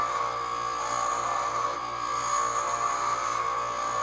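Bench grinder wheel grinding an M2 cobalt high-speed-steel lathe toolbit held by hand against it: a steady, loud grinding hiss over a constant whine.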